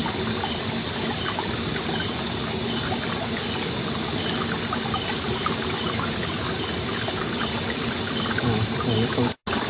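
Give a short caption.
Shallow forest stream trickling over rocks.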